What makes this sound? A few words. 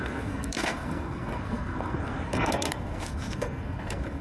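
campfire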